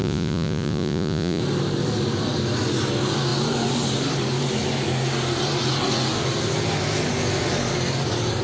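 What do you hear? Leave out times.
A pack of sport modified dirt-track race cars at racing speed, their V8 engines blending into one loud, steady drone whose pitch wavers as the cars go round the oval.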